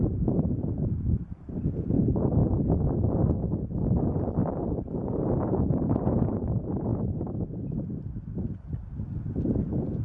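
Wind buffeting the camera's built-in microphone: a gusty, rumbling noise that rises and falls irregularly and drops away briefly about one and a half seconds in.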